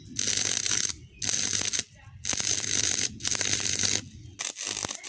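Stick (arc) welding on steel: the electrode's arc crackling and hissing in runs of about a second, broken by about six short gaps.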